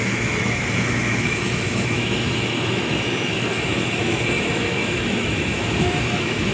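Indian Railways express train running at speed, heard from the open doorway of a sleeper coach: a steady rumble of wheels on rails mixed with rushing air.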